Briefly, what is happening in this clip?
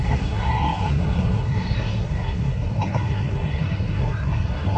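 Decorated parade cars driving slowly past with a steady low engine rumble, and car horns tooting briefly several times. Spectators' voices can be heard around them.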